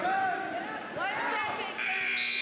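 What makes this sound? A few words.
buzzer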